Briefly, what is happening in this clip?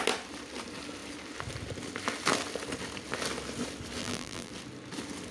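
Black plastic parcel wrapping being slit with a utility knife and torn open by hand, in irregular crinkling and crackling.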